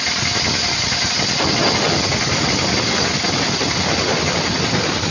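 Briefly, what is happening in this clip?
Band sawmill running and sawing a mahogany log: a loud, steady mechanical noise with a hiss and a high steady whine.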